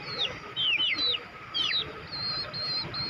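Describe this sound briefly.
Many short, high chirps sweeping downward in quick succession, from several small birds or chicks at once.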